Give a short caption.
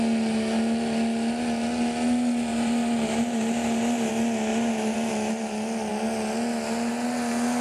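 Dodge Ram diesel pulling truck at full throttle hauling a weight-transfer sled.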